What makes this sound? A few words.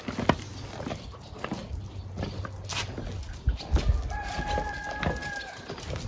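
rooster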